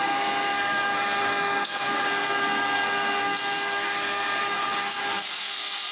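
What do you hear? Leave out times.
HOMAG CNC woodworking router running: a steady high whine of several tones over a loud airy hiss.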